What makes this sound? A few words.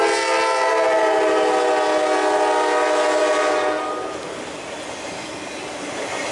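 train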